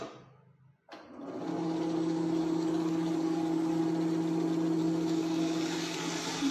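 Benchtop bandsaw switched on about a second in, coming up to speed and then running steadily with a steady hum, its blade free-running before it enters the wood.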